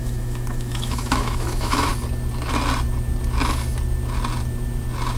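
A person chewing a dry, oven-baked aged-cheese bite: about seven soft, crunchy chews less than a second apart, over a steady low hum.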